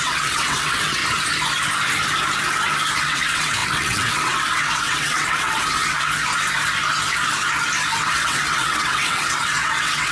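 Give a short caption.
Aquarium water running steadily, as a filter return stirs the tank, with a faint steady low hum underneath.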